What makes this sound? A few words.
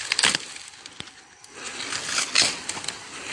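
wooden trap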